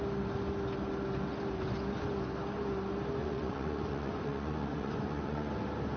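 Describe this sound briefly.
Isuzu Elf NKR71 truck's four-cylinder diesel engine heard from inside the cab while driving.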